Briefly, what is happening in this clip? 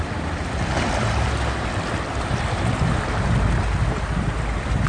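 Shallow sea surf washing over a flat rock shelf: a steady rushing and fizzing of water.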